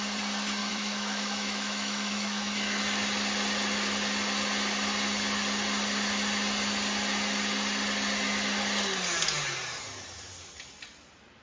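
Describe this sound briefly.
Electric stand mixer motor running steadily at speed.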